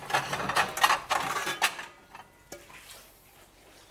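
Ceramic plates and bowls clinking and knocking together as a bowl is pulled out from a stack of crockery. The clatter lasts about two seconds, then it goes quieter, with one more small knock.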